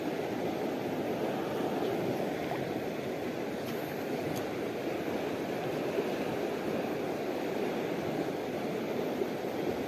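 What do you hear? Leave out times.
Fast-flowing river rushing over rocks and shallow rapids: a steady rush of water with no let-up.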